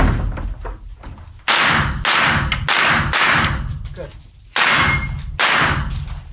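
Shots from a 9x19 mm AR-pattern carbine, the Luvo LA-15, fired mostly in quick pairs about half a second apart, with a short pause about four seconds in. Each shot rings on in the echo of the indoor range.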